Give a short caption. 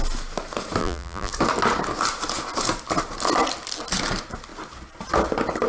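Trading-card packaging being handled and opened: irregular crinkling and tearing of foil pack wrappers and box wrap.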